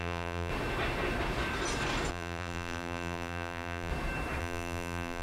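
Canadian National freight train's cars rolling across a steel railway bridge: a steady low rumble with scattered clanks and clicks, the loudest about one and a half seconds in, over a faint steady high whine.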